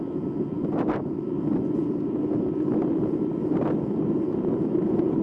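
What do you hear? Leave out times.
Wind buffeting the microphone of a handlebar-mounted camera over the steady hum of mountain bike tyres rolling on asphalt, with a few sharp clicks and rattles from the bike.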